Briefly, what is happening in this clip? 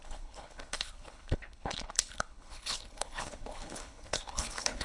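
Close-miked crunching, biting and chewing of crisp, flaky round pastry, with many sharp irregular crackles.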